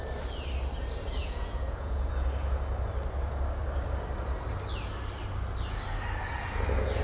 Villavicencio, Meta, Colombia - Amanecer llanero
Singing birds all over the place very early in the morning.
For a better audio resolution and other audios around this region take a look in here:
José Manuel Páez M.